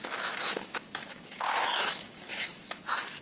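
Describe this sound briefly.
Ice skate blades scraping and carving on ice in several separate strokes.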